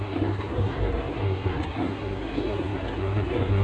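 Soy-sauce and onion sauce simmering and sizzling around fried tilapia steaks in a pan: a steady hiss, with a low steady hum underneath.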